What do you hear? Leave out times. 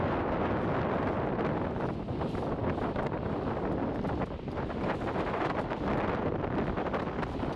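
Wind buffeting the microphone on a sailing boat under way, with water rushing along the hull.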